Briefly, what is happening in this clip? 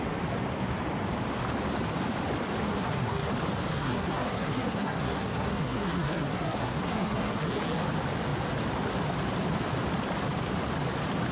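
Mountain stream rushing over rocks and small cascades: a steady wash of moving water.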